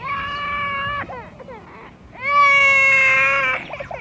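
A toddler crying out in two long, steady wails, the second louder than the first, each breaking off with a short downward fall.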